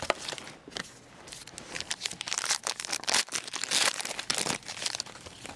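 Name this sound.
foil wrapper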